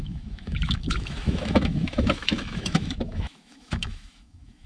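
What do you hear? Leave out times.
Knocking and handling noise on a fishing kayak, busy and full of sharp clicks over a low rumble.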